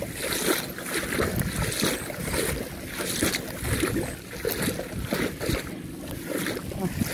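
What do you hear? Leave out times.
Wind buffeting the phone's microphone outdoors, with irregular knocks and rustling from the phone being carried.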